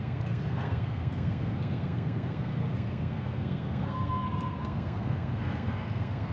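Steady low rumble of outdoor background noise, with a brief faint high tone about four seconds in.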